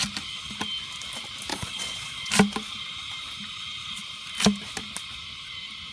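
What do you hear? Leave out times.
Chopping with a blade: lighter taps.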